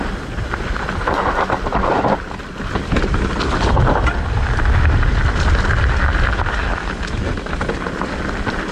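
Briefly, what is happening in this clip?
Mountain bike moving over a rough, rutted dirt trail: tyre crunch and frame and chain rattle under a heavy wind rumble on the microphone.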